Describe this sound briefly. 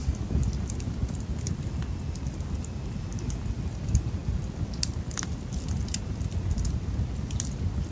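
Wood campfire crackling, with scattered sharp pops at irregular intervals over a low steady rumble.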